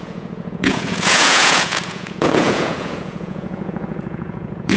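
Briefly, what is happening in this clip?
Evolution Fireworks 'The Branco' consumer fireworks cake firing.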